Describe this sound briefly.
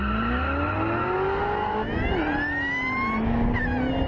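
A car engine at full throttle, accelerating hard.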